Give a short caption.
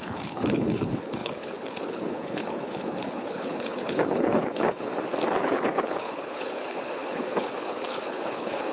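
Skateboard wheels rolling over rough asphalt as a dog pulls the board.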